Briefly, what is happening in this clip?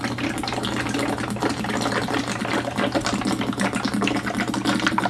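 Close-miked eating and drinking sounds.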